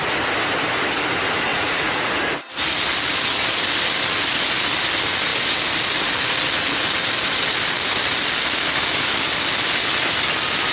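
Loud, steady rushing of storm water and heavy rain, with one brief dip about two and a half seconds in.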